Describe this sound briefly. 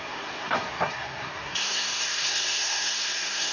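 A few sharp knocks.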